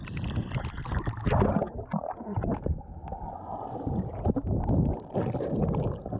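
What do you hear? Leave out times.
Squall wind and rain lashing the choppy sea surface at a camera held at the waterline.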